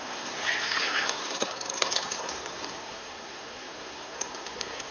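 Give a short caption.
Spinning reel clicking in two short rapid runs while the rod is bent into a hooked wels catfish, over a steady low hiss.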